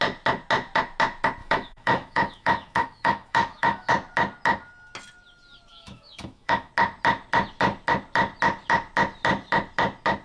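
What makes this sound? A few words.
chopping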